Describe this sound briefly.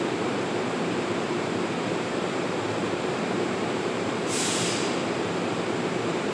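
Steady drone of a standing NJ Transit bilevel commuter train at the platform, its equipment running while the doors stand open.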